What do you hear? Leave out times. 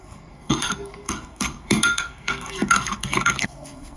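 Dishes and glassware being handled.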